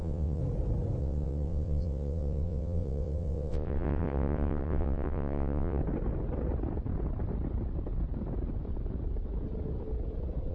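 Deep, continuous rumble of a huge explosion, with a fresh surge of rumbling about three and a half seconds in.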